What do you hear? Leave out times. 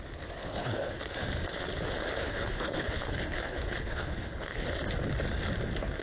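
Mountain bike riding along a dry dirt trail: tyres on dirt and twigs, with frequent clicks and rattles.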